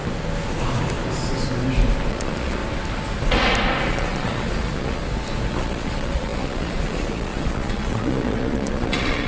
alleecenter hamm - walk-through to West entrance
walking from upstairs, down the stairs of the escalator, along the closed shops to the West entrance doors and out…